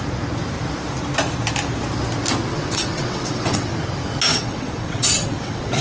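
Light clicks and clinks of a metal spoon against a plastic ice cream tub and ceramic bowls, scattered and irregular, the loudest about four and a half seconds in. A steady low background hum lies under them.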